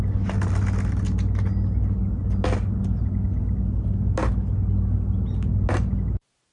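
Outdoor ambience: a steady low hum with a few sharp clicks, roughly one every one and a half seconds. The sound cuts off abruptly near the end.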